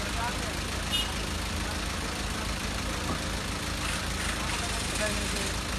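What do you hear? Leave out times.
A vehicle engine idling steadily with a constant low hum, with faint voices nearby.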